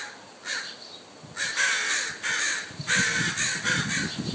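Crows cawing in a run of harsh calls that grow louder and come closer together from about three seconds in: adult crows scolding a person near their fledgling.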